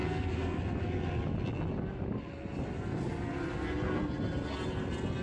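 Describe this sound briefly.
British Superbike racing motorcycles at racing speed, their engine notes rising and falling as the riders work the throttle and change gear.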